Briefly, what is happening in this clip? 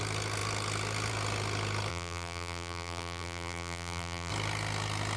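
Four-cylinder engine of a 1952 Farmall Super M tractor running steadily under load as it pulls a weight-transfer sled.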